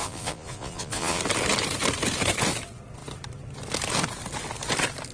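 Crinkling and rustling as something crinkly is handled and crumpled, in two stretches with a short lull about three seconds in.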